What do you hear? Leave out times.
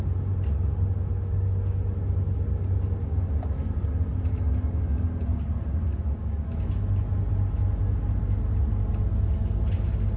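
Scania N230UD OmniCity double-decker bus's five-cylinder diesel engine heard from on board while under way: a loud, deep drone whose engine note rises and falls several times as it pulls along the road.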